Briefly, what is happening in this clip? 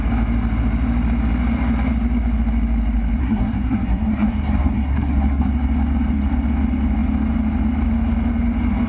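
Super stock race car's engine heard from inside the car, running hard and steady at racing speed.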